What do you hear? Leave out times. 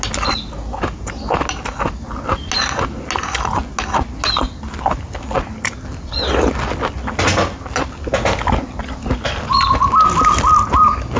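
Close wet chewing and mouth smacking as raw beef liver is eaten.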